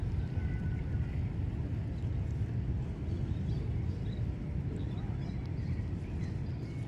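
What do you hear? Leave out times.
Steady low rumble of wind buffeting the microphone outdoors, with faint distant voices beneath it.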